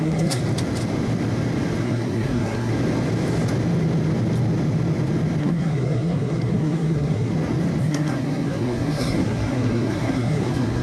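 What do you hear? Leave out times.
Steady cabin noise of an Air France Boeing 777-200ER in descent: the low hum of its GE90 jet engines and the rush of air over the fuselage, heard from inside the cabin by the wing.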